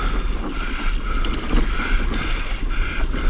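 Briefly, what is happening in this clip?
Water lapping and splashing around a stand-up paddleboard under paddle strokes, with wind rumbling on the microphone.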